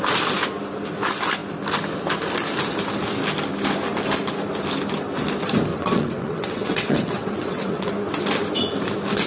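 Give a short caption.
A sheet of newspaper being rolled and folded by hand, rustling and crinkling in irregular crackles, with a faint steady hum underneath.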